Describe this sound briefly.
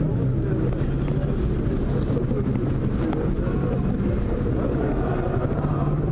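Steady engine and road drone inside a moving car's cabin, a low hum holding evenly throughout, heard muffled, with indistinct voices under it.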